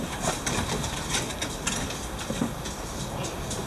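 Dogs' claws ticking on wooden deck boards as they walk and mill about: many light, irregular clicks.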